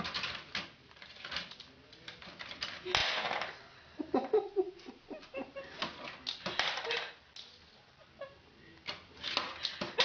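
A rabbit scrabbling on paper in a plastic tray: quick scratching and rustling of claws on paper, with knocks and clatter as it shoves and flings a small ball against the tray.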